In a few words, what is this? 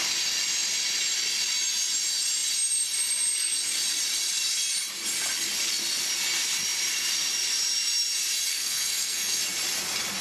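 freight train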